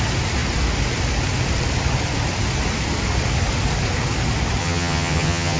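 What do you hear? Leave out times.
Steady rushing outdoor noise, even and unbroken.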